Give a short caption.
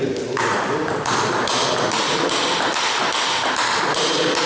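Table tennis rally.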